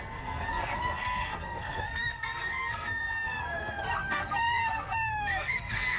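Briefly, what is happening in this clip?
Several roosters crowing over one another, their long drawn-out calls overlapping throughout.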